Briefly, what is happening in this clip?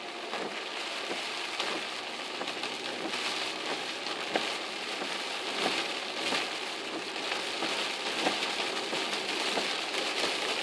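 Heavy typhoon rain hitting a car's roof and windshield, heard from inside the cabin as a dense hiss.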